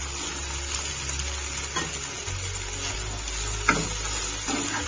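Boiled cauliflower and potatoes sizzling in hot oil in a pan, with green peas going in, while they are stirred, with a couple of sharp scrapes of the spoon against the pan about two and four seconds in.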